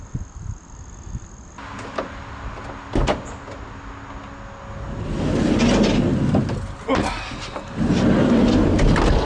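Milwaukee M18 Fuel Sawzall cordless reciprocating saw cutting in two runs of a second or two each, one about halfway through and one near the end. Before it come a few knocks and a sharp click about three seconds in.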